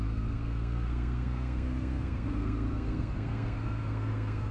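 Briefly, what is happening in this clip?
Motorcycle engine running under way.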